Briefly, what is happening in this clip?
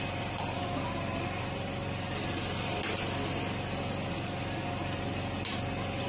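Sharp taps of eggs being cracked against the rim of a glass mixing bowl: a light tap, a quick double tap.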